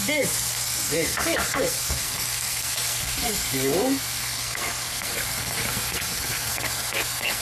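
Diced onion and tomato sizzling as they fry in oil in a hammered metal kadai, stirred with a wooden spatula that scrapes the pan. In the second half comes a run of quick scrapes and taps as the spatula pushes more onion off a plastic cutting board into the pan.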